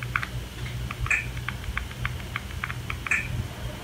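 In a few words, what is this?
remote control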